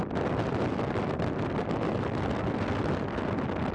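Strong wind from an approaching thunderstorm squall line buffeting the microphone: a steady, loud rush, heaviest in the low end, with no separate thunderclaps.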